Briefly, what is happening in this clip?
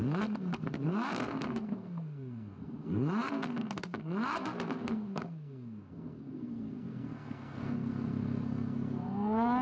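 Lamborghini Huracán LP610-4's 5.2-litre V10 through the optional racing exhaust in Sport mode, bypass valve open. Quick throttle blips whose pitch shoots up and falls away.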